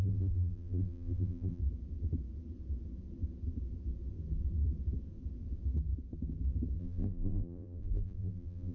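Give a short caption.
Low, uneven rumble of canal water flowing past an underwater camera, heard through its housing, with faint scattered ticks and a thin steady high whine.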